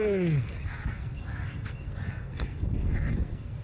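A man's short exclamation falling in pitch at the start, then a series of short bird calls repeating in the background.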